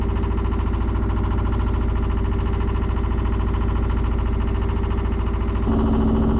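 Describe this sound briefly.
Sailboat's inboard diesel engine running steadily under motor, a constant drone.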